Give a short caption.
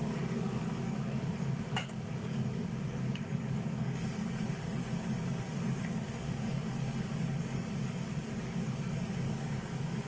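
Steady low rumble of water boiling in a pot of vegetables, with a few light clicks of a utensil against the pot.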